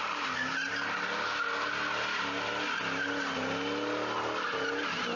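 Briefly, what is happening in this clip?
Muscle cars doing burnouts: engines revving up and down hard while the spinning rear tyres squeal and skid on the asphalt.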